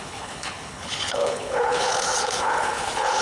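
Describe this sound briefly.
Cats yowling while mating.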